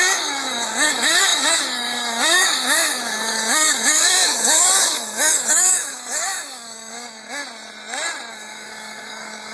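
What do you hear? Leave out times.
Nitro RC car's small two-stroke glow engine revving up and down in quick repeated bursts as it is driven.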